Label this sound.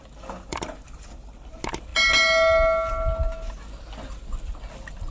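animal bells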